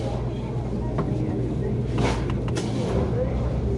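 Background chatter of diners in a busy restaurant dining room over a steady low hum, with a short sharp clatter a little past halfway.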